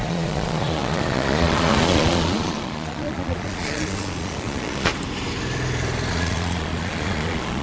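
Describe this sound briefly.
Road traffic on a highway.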